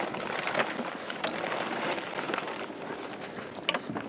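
Fabric snowmobile cover rustling as it is pulled off the machine, with a sharp click near the end.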